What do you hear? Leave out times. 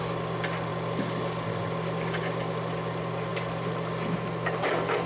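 Steady low hum of room tone.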